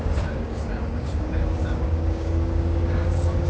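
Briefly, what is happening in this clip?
Inside a moving Optare Versa single-deck bus: low engine and road rumble with a steady drivetrain whine.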